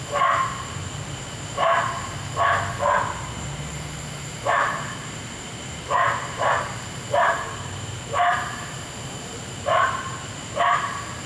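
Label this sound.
dog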